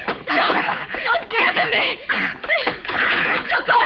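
Wordless voice sounds: a man laughing in short, breathy bursts.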